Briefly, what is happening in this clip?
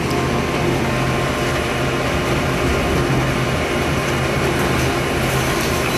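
Office colour laser multifunction copier running a single full-colour copy: a steady machine hum that grows gradually louder, with a few clicks along the way, as the sheet is fed through and printed.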